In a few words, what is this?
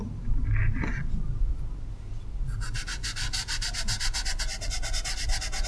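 drawing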